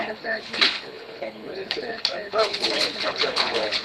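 People talking, with scattered sharp clicks from a knife shaving and splitting a stalk of giant cane (Arundo donax).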